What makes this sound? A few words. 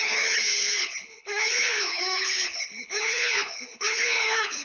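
baby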